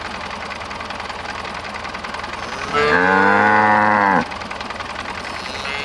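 A cow moos once, one long call of about a second and a half starting about two and a half seconds in, over a tractor engine running steadily underneath.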